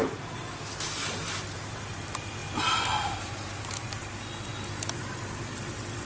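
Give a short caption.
Electric aquarium air pump running with a steady low hum while it feeds an air stone in a breeding tub.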